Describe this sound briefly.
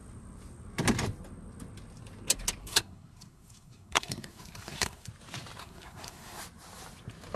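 Car rolling slowly while parking.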